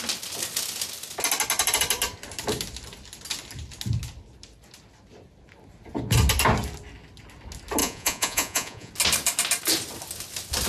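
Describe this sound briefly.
Ratcheting clicks of a hand-cranked material-lift winch being wound, in several fast runs as it raises a steel beam against a stone lintel.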